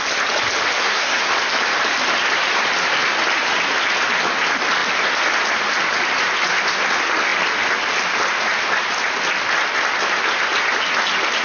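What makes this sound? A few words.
applause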